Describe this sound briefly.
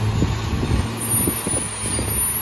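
Engine of a McNeilus rear-loader garbage truck idling.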